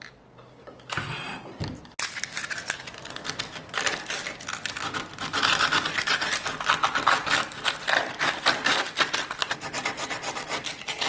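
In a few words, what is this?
jigsaw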